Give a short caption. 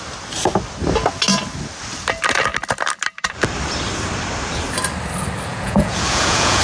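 Food pieces dropped by hand into a metal pot.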